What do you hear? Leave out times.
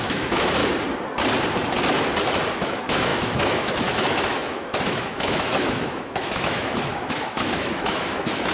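Firecrackers packed inside a burning Ravana effigy going off in a dense, rapid string of bangs and cracks with only brief lulls.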